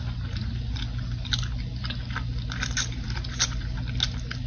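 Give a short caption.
A person biting and chewing roast chicken eaten by hand, close up, with scattered crunchy clicks as she bites.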